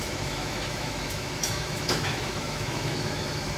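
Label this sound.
grill rack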